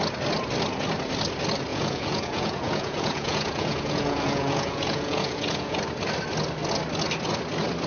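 Piston aircraft engines idling on the ground: a continuous, rough, rapidly pulsing engine sound. A steadier low hum comes in during the last few seconds.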